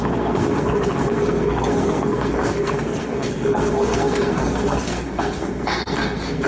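Seasoned water simmering in a nonstick sauté pan, a steady fizzy bubbling dotted with small light taps and clicks as wooden chopsticks stir and break apart rice noodles. A faint steady hum runs underneath.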